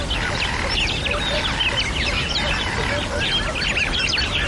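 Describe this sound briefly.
Many small birds chirping and twittering in a dense, continuous chorus over a faint background hiss.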